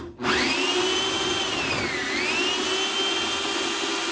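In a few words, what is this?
bandsaw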